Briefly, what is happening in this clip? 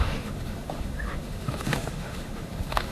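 A dog making short sounds during ball play, over a low steady rumble with scattered sharp knocks.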